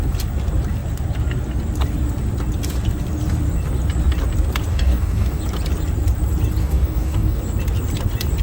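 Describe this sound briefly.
Small scooter wheels rolling over the planks of a wooden footbridge.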